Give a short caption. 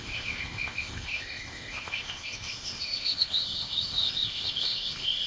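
Small songbirds chirping and singing.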